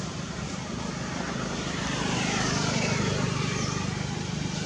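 A distant engine drone passing by, swelling to its loudest about three seconds in and then fading.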